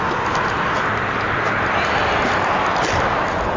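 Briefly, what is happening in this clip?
Roadside traffic noise.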